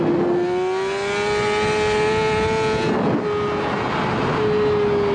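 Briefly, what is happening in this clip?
Racing motorcycle engine running hard.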